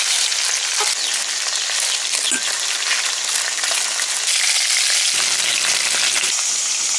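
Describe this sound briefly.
Chicken pieces frying in a pan of hot oil: a steady sizzle that grows louder and softer in stretches.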